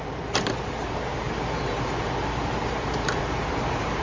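Wire spade connectors being pulled off a contactor's low-voltage side terminals: two small clicks, about half a second in and about three seconds in, over a steady low mechanical hum.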